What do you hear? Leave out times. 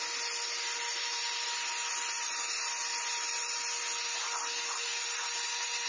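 Small handheld electric air duster running steadily, its motor giving a steady whine under the rush of air as it blows dust off a laptop keyboard.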